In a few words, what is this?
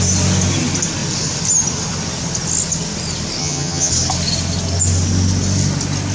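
vehicle engine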